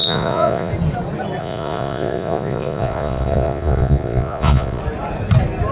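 A referee's whistle blows briefly at the start, then over crowd chatter a volleyball is struck twice, less than a second apart near the end, the second hit the loudest.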